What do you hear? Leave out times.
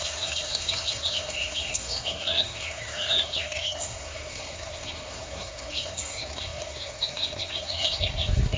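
Several small birds chirping and twittering with quick, high calls, over a faint steady hum.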